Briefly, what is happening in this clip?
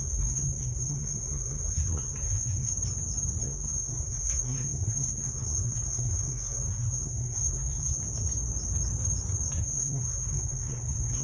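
A chorus of night crickets trilling in one steady, continuous high-pitched drone, over a low steady rumble.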